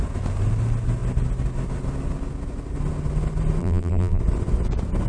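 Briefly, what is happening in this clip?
2012 Corvette Grand Sport's 6.2-litre LS3 V8 running under way, heard from inside the cabin together with road noise.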